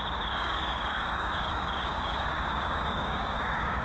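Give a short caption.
Insects chirping in fast, high trills that start and stop, over a faint steady outdoor noise with a low rumble.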